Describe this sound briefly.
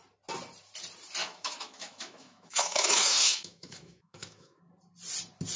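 A pen tracing around a paper template on a Depron foam sheet, with the paper rubbing and shifting: a soft, dry, scratchy hiss. Later come hands handling paper and masking tape.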